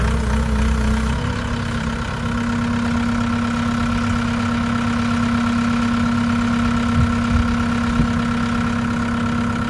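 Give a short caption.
Gehl 4640 skid-steer loader's diesel engine running steadily while the loader arms raise and tilt the bucket, its pitch shifting a few times. A few short clunks and knocks are heard.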